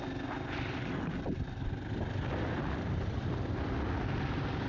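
A motorcycle running at speed, with heavy wind rumble buffeting the microphone.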